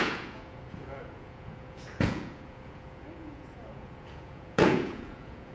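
A softball bat hitting balls three times: sharp cracks about two and a half seconds apart, each with a short ringing tail, the first and last the loudest. The coach judges these hits still a little on top of the ball, driving them downward.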